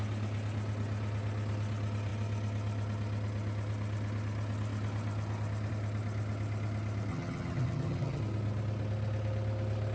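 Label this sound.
bus engine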